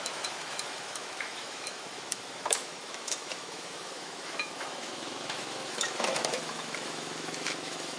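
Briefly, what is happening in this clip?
Scattered clinks and clacks of cooking utensils against ceramic noodle bowls and metal pot lids at a street-food cart, over a steady hum of road traffic.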